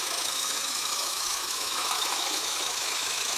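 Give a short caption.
HO scale CP Rail model diesel locomotive running steadily around the track: the even whir of its small electric motor and drive with a light rattle from its running gear on the rails.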